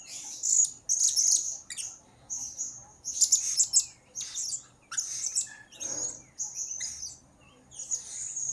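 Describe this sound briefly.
Blue-crowned hanging parrot (serindit) chirping: rapid runs of short, very high-pitched calls, broken by brief pauses.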